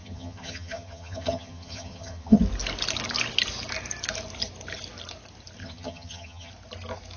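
Beef broth poured from a carton into a pot of beef cubes, splashing and dribbling into the liquid. A low thump about two and a half seconds in, then a heavier, louder gush of pouring for a second or so.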